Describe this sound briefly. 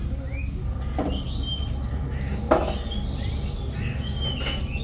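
Irregular metallic clanks and knocks of tools.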